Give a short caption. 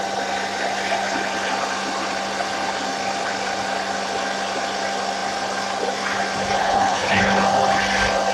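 Hairdryer running steadily on a low setting, a constant whir with a faint hum.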